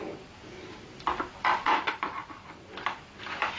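Plastic housing of an Oase BioPlus Thermo 50 aquarium internal filter handled and turned over, giving a string of sharp clicks and knocks, the loudest just under two seconds in.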